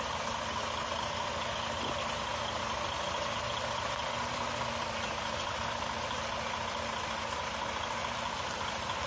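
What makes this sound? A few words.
truck engine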